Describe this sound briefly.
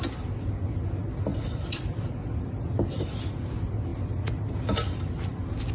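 Wire clothes hangers clicking and scraping against a metal rail as garments are pushed along one by one, with light fabric rustle.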